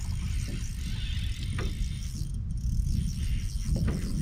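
Low, steady rumble of wind buffeting the microphone on an open boat, with a few faint, short knocks.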